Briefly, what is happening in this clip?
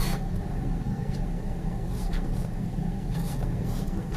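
A bristle brush scratching oil paint onto a primed painting panel in short, irregular strokes, over a steady low room hum.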